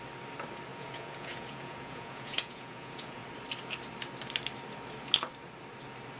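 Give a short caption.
Kitchen shears snipping through the shells of swimming-crab (gazami) legs and claws, in irregular sharp clicks and cracks, over a thin stream of tap water running steadily onto a wooden cutting board.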